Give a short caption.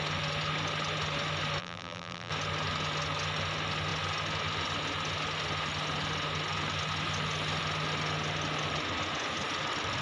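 Diesel engine of an XCMG XE370CA crawler excavator running steadily as the machine digs ore and swings loads into a dump truck.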